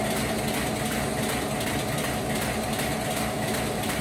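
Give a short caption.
LSD-700B automatic high-speed paper bag making machine running in production at about 159 bags a minute: a steady mechanical running noise with a fast, even beat of its cutting and folding strokes.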